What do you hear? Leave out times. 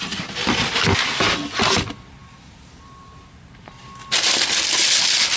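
Packaging crinkling and rustling as it is handled, in loud, uneven bursts.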